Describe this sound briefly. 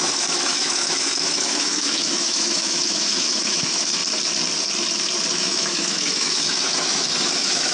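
Water pouring steadily from a steam boiler's drain valve into a plastic tub already partly full, splashing into the pooled water as the boiler is drained and flushed.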